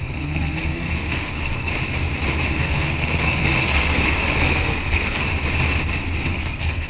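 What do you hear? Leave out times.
BMW 130i's 3.0-litre straight-six pulling away and accelerating.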